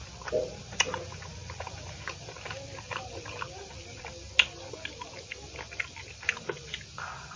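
Close-miked chewing of rice and drumstick-potato curry eaten by hand: a steady run of wet mouth smacks and small clicks, the sharpest about four seconds in.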